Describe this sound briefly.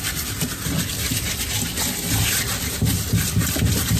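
Tap water running from a hose into a utility sink, rinsing Evapo-Rust off a cast-iron exhaust manifold as it is scrubbed, with knocks of the heavy manifold against the sink.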